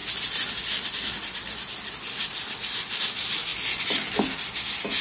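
Spicy sauce bubbling and sizzling around octopus, shrimp and mushrooms in a pan: a steady crackling hiss as the liquid boils down.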